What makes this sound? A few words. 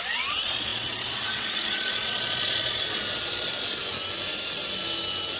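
grinder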